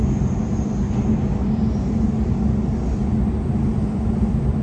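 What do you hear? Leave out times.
Steady running noise of an electric passenger train heard from inside the carriage: a low rumble and a steady hum.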